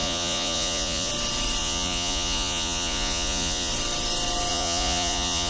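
Ship's pump-room machinery running: a steady hiss with several steady hum tones underneath, unchanging in level.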